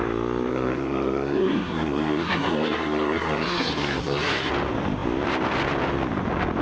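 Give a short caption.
Yamaha YZ motocross bike's engine heard from on board, revving up and falling back again and again as it is ridden hard, its pitch climbing and dropping with the throttle and gear changes.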